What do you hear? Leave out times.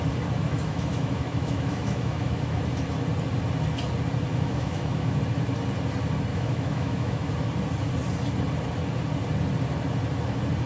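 Steady low rumble of kitchen background noise while a gas burner is lit.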